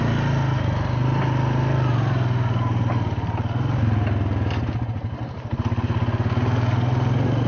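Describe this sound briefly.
ATV engine running steadily under way.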